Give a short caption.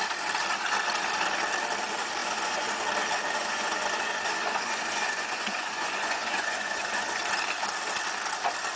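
InSinkErator sink food waste disposer running steadily, grinding vegetable scraps and rotten grapes into a slurry with tap water running through it.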